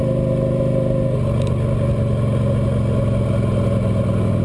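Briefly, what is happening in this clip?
Cruiser motorcycle engine running under way.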